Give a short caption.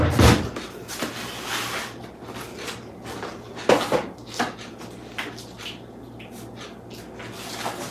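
Knocks and clatter of things being handled in a kitchen.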